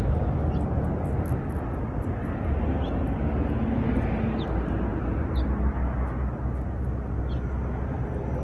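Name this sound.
background rumble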